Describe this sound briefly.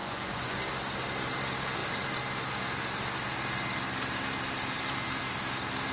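John Deere combine harvesting soybeans at close range: a steady diesel engine drone under the rushing noise of the header and threshing machinery.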